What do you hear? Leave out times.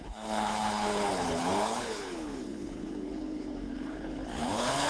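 Chainsaw engine revving up and down as it cuts felled tree branches, its pitch rising and falling in several long swells.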